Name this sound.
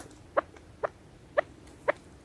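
partridge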